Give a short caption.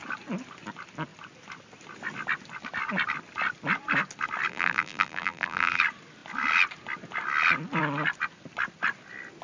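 A small flock of domestic ducks (Pekin, Cayuga and Welsh Harlequin) quacking.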